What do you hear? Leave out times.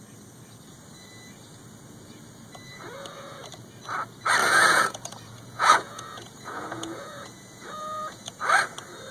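An Axial SCX10 RC crawler's electric motor and drivetrain whining under throttle, spinning the wheels in deep mud, with a slipping rear axle.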